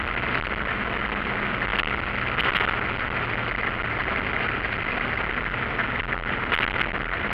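Single-engine light aircraft's piston engine idling, heard inside the cockpit as the plane rolls along the runway. The engine and cabin noise hold steady, with a sharp click right at the start and a few brief knocks.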